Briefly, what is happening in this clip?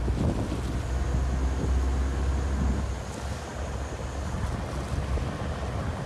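Outrigger boat's engine running steadily, half buried under heavy wind buffeting the microphone and rough lake waves washing against the hull and bamboo outrigger, with a few louder splashes.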